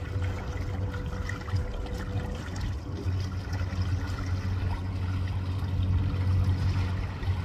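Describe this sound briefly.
Water splashing and trickling against the hull of a sailboat under way, over a steady low rumble.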